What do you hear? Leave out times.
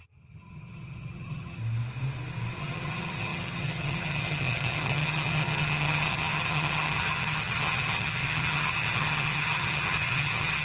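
Mazdaspeed3's turbocharged 2.3-litre four-cylinder running at highway speed with steady road and wind noise.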